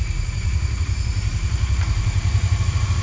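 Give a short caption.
A steady low rumble under a continuous high-pitched cricket drone.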